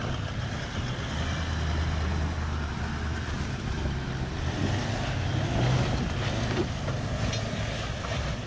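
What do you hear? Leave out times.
Toyota Land Cruiser 200 Series V8 engine running at low revs as the four-wheel drive crawls over ruts and rocks, a steady low rumble.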